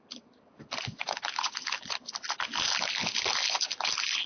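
Foil trading-card pack being torn open and its wrapper crinkled by hand: a rapid, irregular crackling that starts about a second in and is densest in the middle.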